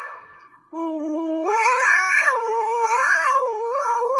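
Husky howling into a handheld karaoke microphone. One howl fades out just after the start. A new one begins about a second in, low, rises in pitch, then wavers up and down.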